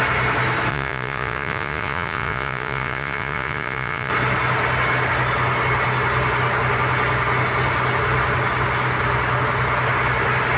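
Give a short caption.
A jangar ferry's engine running steadily, a low hum under a broad hiss of water and wind.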